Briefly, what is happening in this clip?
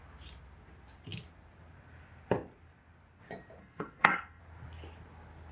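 Scattered metallic clinks and light knocks from a Dellorto DHLA carburetor being taken apart by hand while its throttle spindle is worked out, a steel rod and small parts knocking against the aluminium body. About seven separate sharp taps.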